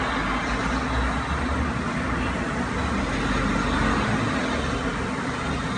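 Steady low hum of background room noise with no distinct events.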